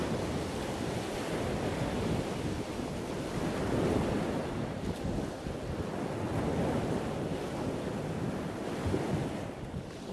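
Wind buffeting the microphone over a steady rush of sea water.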